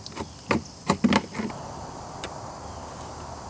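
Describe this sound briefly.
Sharp clicks and knocks of a screwdriver working the drain screw on a sterndrive lower unit and of a plastic drain pan being handled.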